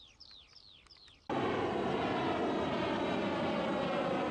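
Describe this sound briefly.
A bird chirping in a quick, continuous run of high notes that each fall in pitch.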